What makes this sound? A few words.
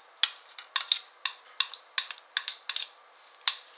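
frying pan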